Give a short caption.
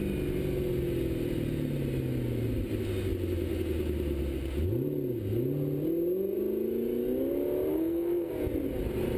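Audi R8 engine heard through its Kreissieg aftermarket exhaust while driving, the revs climbing and dropping with each gear change.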